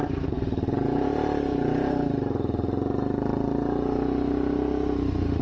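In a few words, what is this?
ATV engine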